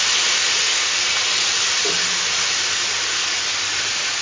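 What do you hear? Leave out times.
Water poured into a hot cast-iron pan of cabbage and carrots hissing and sizzling as it flashes into steam.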